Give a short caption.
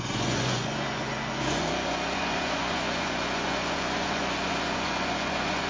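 Petrol engine of a portable band sawmill starting.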